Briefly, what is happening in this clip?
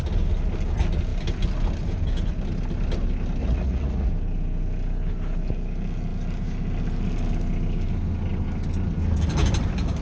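The 2.2-litre Isuzu C223 four-cylinder diesel of a 1985 Chevy S10 pickup, heard from inside the cab while driving.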